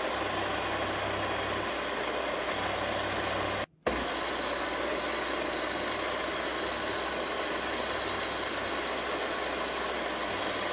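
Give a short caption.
Milling machine running with an end mill cutting into an aluminium block: a steady motor hum under continuous cutting noise.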